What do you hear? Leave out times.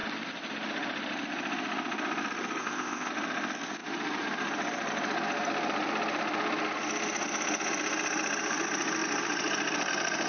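A small engine running steadily without a break.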